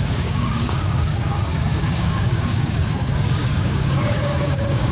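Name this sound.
chirping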